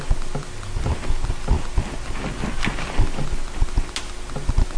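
Irregular light knocks and clicks of hands handling small hose clamps and plugs on a vehicle's transmission cooler lines, with a few sharper ticks.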